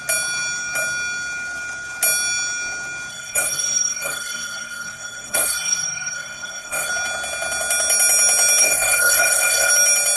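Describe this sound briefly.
Westclox Big Ben Chime Alarm's chime going off.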